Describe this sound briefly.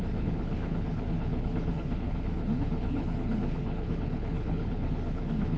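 Isuzu Erga Mio city bus's diesel engine running steadily, with no change in pitch.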